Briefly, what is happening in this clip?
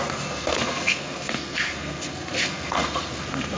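Tennis ball struck by rackets during a rally on a hard court.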